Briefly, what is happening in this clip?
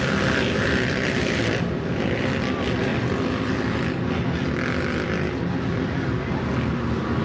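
Many ATV engines running together in a loud, steady drone.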